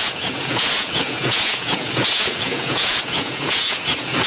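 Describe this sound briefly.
OCM12 paper cup making machine with ultrasonic heater running at production speed on 12 oz cups.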